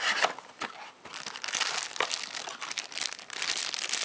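Clear plastic packaging bag crinkling and rustling as it is handled, growing louder and more continuous from about a second in.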